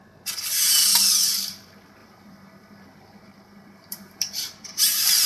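Hobby servo motors in an EMG-controlled, 3D-printed InMoov robotic hand whirring in two bursts of about a second, one near the start and one near the end, as they pull the finger tendons. A few clicks come just before the second burst, over a low steady hum.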